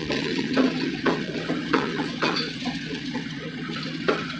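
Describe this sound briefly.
Wheels of slow-moving railway passenger coaches clicking and clanking over rail joints and points.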